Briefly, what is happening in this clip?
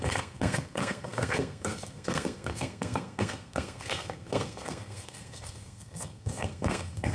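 A deck of tarot cards being shuffled in the hands.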